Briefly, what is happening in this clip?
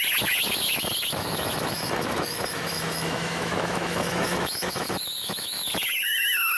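Motorcycle engine running at track speed under heavy wind noise.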